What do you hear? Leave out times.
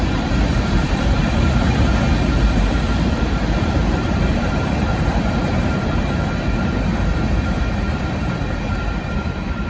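Freight cars of a Union Pacific rock train rolling past: a steady rumble of wheels on rail.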